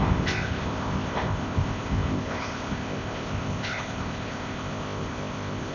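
Steady low rumble of sintering-plant machinery running, with two faint brief high-pitched sounds, about half a second in and near four seconds in.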